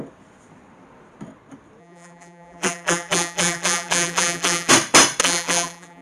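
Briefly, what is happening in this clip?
Hammer knocking old wood out of a pine cabinet's frame: one knock.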